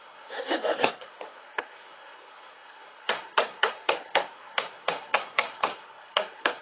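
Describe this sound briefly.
Woodworking on a 3/8-inch square wood dowel strip.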